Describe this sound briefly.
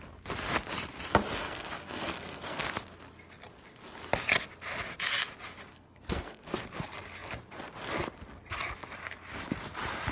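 Handling noise close to the microphone: irregular rustling and crinkling with many sharp clicks and knocks, as hands move around and brush against the recording device.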